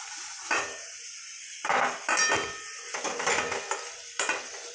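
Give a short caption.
A metal slotted spoon knocking and scraping against a metal kadai in a dozen or so irregular clinks, as fried potato pieces are scooped out of the oil.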